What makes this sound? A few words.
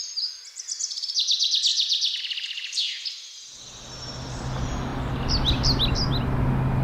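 road traffic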